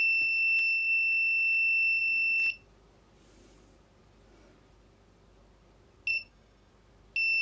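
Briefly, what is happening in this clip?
Soldering station beeping a high, steady alarm tone.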